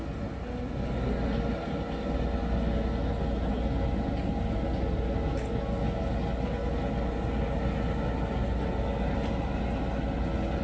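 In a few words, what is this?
vehicle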